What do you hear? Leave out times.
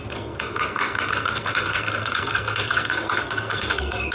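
A metal spoon beating a thick cream, mayonnaise and sugar mixture into a paste in a small ceramic bowl: a rapid, uneven run of light clicks and scrapes against the bowl.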